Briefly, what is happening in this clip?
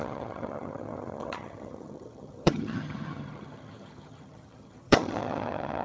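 Consumer aerial fireworks cake (Red Rhino 'Big Bad Wolf') firing its final shots.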